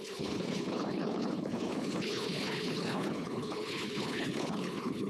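Steady rumble of a moving bus heard from inside the passenger cabin: engine and road noise.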